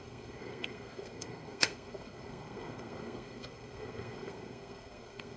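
Smith & Wesson Special Ops assisted-opening linerlock folding knife being handled: a few faint clicks, then one sharp click about one and a half seconds in as the blade is folded shut.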